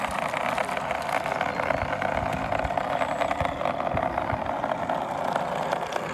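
Simulated piston-engine sound from an ESS-Air V2.0 sound unit fitted in an electric RC P-47 model, running steadily and evenly, with no breaks or changes in pitch.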